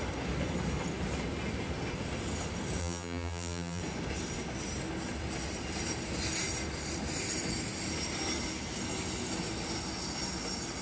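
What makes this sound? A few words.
diesel locomotive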